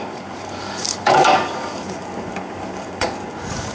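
Small plastic and metal parts being handled at the fuel-line nipples of a fuel pump module: a brief clatter about a second in, then a single sharp click a little past three seconds.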